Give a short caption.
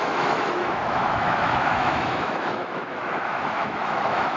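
Motorway traffic passing: cars and lorries driving by in a continuous rush of tyre and engine noise that swells and eases as vehicles pass.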